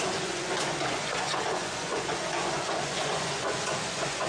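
Scattered light clicks and knocks, several a second at uneven spacing, over a steady low hum and a faint hiss.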